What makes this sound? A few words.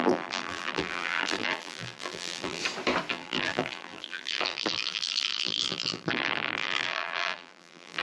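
dice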